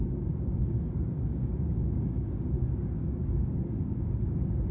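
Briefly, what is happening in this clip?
Steady, deep rumble inside a Boeing 737's cabin in flight on descent: jet engine and airflow noise with no change through the stretch.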